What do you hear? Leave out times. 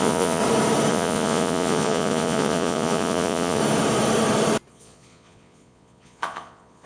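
Mazak Integrex CNC mill-turn lathe powered up, with a steady mechanical hum and a faint held whine.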